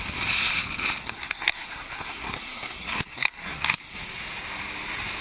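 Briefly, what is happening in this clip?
Wind rushing over a camera on a motorcycle at highway speed.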